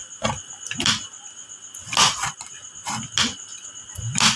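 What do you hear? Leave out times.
FEEO 63 A two-pole dual-power automatic transfer switch worked by hand: its rotary handle is turned and the changeover mechanism snaps its breakers over, giving about a dozen sharp clicks and knocks at irregular intervals, with handling of the plastic case. A steady faint high-pitched tone runs underneath.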